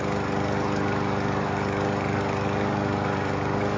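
Briggs & Stratton 550 series single-cylinder overhead-valve engine on a walk-behind push mower, running at a steady speed with its valves freshly adjusted.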